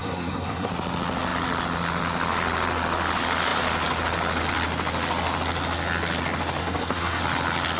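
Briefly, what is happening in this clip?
Bell 206 JetRanger helicopter in low flight: the deep beat of its two-bladed main rotor under the steady high whine of its turbine engine.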